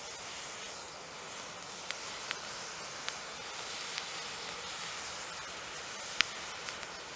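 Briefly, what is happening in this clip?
1 kg white-smoke pyrotechnic charge burning with a steady hiss, broken by a few sharp crackles.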